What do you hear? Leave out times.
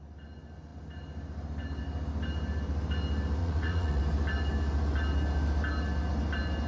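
Norfolk Southern ES44AC diesel locomotive sounding its multi-chime air horn in the grade-crossing pattern: long, long, short, long.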